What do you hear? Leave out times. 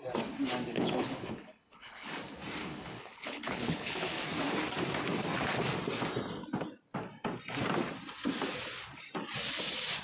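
Cardboard packaging and paper wrapping rustling and crinkling as a wooden tabletop is pulled out of its box and turned over, with a few sharp knocks.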